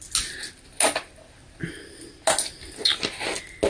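Handling sounds from a set of small stacking containers that won't come apart: a few sharp clicks and taps spread through the moment, with light rustling in between.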